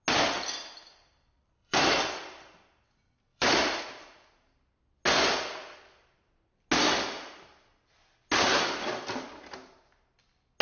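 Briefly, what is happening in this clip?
Sledgehammer smashing an old CRT television.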